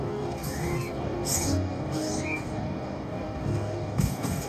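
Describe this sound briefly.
Newborn kittens mewing.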